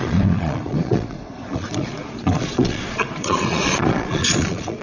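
Popcorn being handled and eaten close to the microphone: a string of short, sharp crunches and clicks at irregular intervals.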